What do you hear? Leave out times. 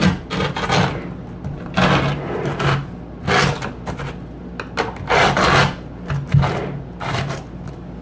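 Thousands of small neodymium magnet balls clicking and rattling against each other as chains of them are pulled apart and bunched in the hands on a wooden table.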